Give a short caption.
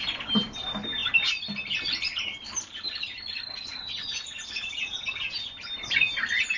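Pet cage birds chirping and singing without pause: long high trills and whistles that slide slowly in pitch, mixed with short clicks and chirps.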